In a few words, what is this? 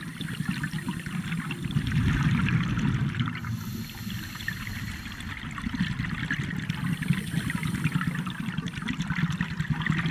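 scuba bubbles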